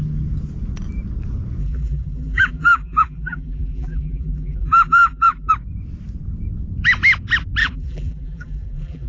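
Geese honking overhead in three short bursts of three to five calls each, over a steady low rumble.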